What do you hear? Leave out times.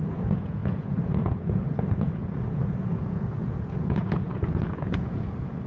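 Aerial fireworks display fired from barges: a dense barrage of shell bursts, many sharp bangs close together over a continuous low rumble.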